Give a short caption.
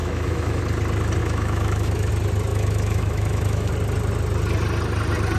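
Diesel tractor engine running steadily, heard from the driver's seat, with a strong low hum.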